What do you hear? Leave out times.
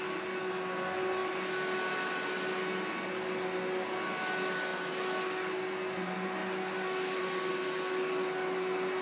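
Dirt Devil Featherlite upright vacuum cleaner running steadily as it is pushed over carpet: an even motor whine and hum over the rush of air.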